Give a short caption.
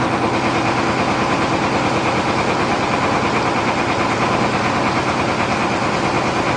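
A small tour boat's engine running steadily under way, a loud, even, rapid chugging that holds one pitch.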